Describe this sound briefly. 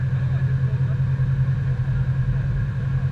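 Side-by-side UTV engine idling steadily while the vehicle stands still.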